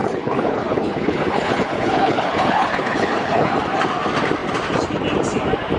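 A wooden roller coaster train rumbling and clattering along its wooden track, with people's voices mixed in.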